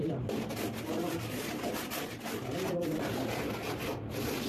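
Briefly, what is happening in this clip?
A trowel scraping and spreading cement mortar over the back of a large ceramic tile, in many short, irregular strokes.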